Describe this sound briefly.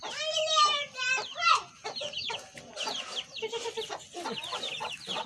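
Chickens clucking.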